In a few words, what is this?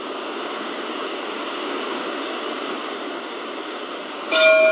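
church bell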